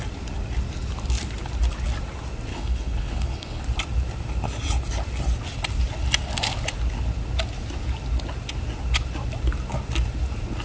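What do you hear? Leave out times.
A person chewing and biting food, with frequent short crunches and clicks.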